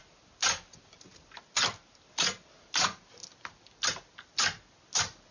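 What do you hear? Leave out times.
Slime being pressed and squished by hand in a glass bowl, making wet clicks and pops.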